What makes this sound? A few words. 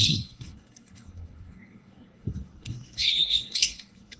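lovebird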